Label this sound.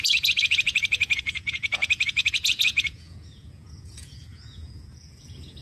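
songbird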